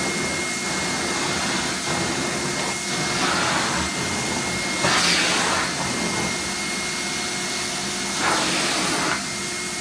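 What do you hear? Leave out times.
Kerstar KV/10 commercial tub vacuum cleaner switched on with a click.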